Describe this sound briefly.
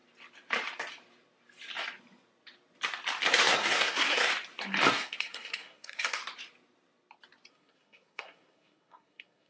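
Groceries being unpacked from a reusable shopping bag.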